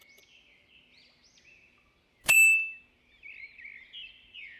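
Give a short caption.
Songbirds chirping and singing in quick runs of short high notes.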